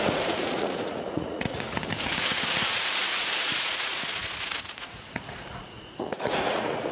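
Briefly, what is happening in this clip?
Aerial fireworks going off in quick succession: a steady string of sharp pops and bangs with crackling.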